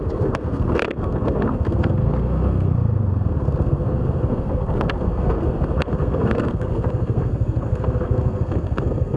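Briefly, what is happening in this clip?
Motorcycle engine running at riding speed, with wind rushing over the microphone and scattered sharp knocks.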